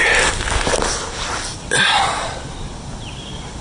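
Handling noise of a handheld camera microphone as it is carried and lowered: a rustle, a sharp click about a second in, a short brush near two seconds, then faint outdoor quiet.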